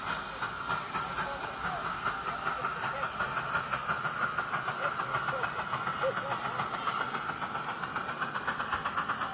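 Miniature live-steam locomotive in GWR green running past under power: a steady hiss of steam with fast, regular exhaust beats, about four to five a second, easing off near the end.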